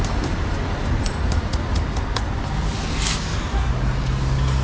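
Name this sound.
car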